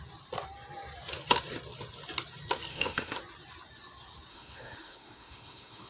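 Light clicks and taps of objects being handled, in quick little clusters through the first three and a half seconds, then a quiet small room.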